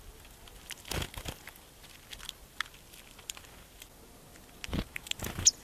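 Irregular sharp clicks and cracks with a few duller knocks: birds pecking and cracking seeds on a log. A single short high call about five and a half seconds in.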